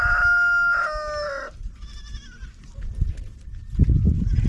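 Rooster crowing once, a loud call of about two seconds that holds one pitch and falls away at the end. Shorter, fainter animal calls follow over a low rumble that comes and goes.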